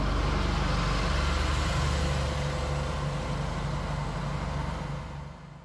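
Deutz-Fahr 8280 TTV tractor's six-cylinder diesel engine running as the tractor drives over and away, a loud, pulsing low rumble that fades near the end.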